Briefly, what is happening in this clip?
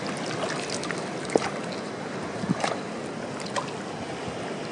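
Water splashing and sloshing as a crowd of sea turtles jostle and feed at the surface.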